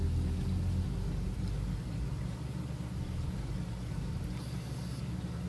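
Steady low hum of saltwater aquarium equipment (circulation powerheads and pumps) running, with a short hiss about four and a half seconds in.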